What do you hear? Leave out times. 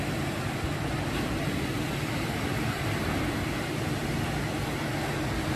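Concrete pump truck's diesel engine and pump running steadily during a ready-mix concrete pour, a constant mechanical drone with a steady hum.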